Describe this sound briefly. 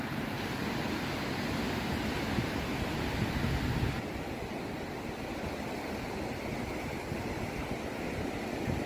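Atlantic surf breaking and washing onto a sandy beach as a steady rush, with wind buffeting the microphone.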